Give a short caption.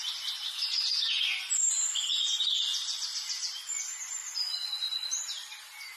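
Small aviary finches singing and calling.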